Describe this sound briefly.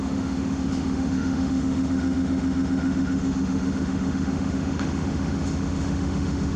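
A steady low mechanical hum from a running motor.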